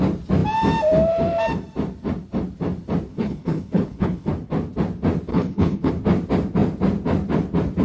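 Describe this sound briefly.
Steam locomotive pulling away from a station.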